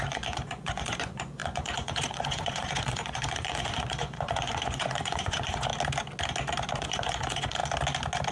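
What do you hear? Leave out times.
Fast, continuous typing on a Happy Hacking Keyboard Professional 2 with its Topre electrostatic capacitive switches not yet lubricated.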